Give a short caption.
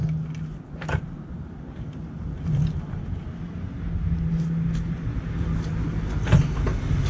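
Low-profile floor jack being rolled over pavement and worked into place under a car's jacking point, its casters rumbling in irregular bursts with metal clanks, clicks and scraping.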